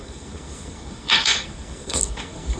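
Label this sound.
handling noise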